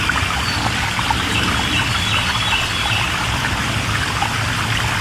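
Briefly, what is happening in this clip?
Steady rush of a flowing stream.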